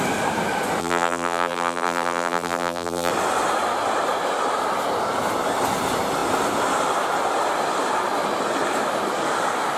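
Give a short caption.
Electric-hauled intermodal freight train passing on the near track: a steady, loud rolling and rattling of wagon wheels on the rails.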